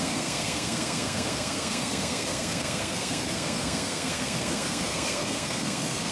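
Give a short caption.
Waterfall rushing steadily, brown foaming river water pouring over rock ledges.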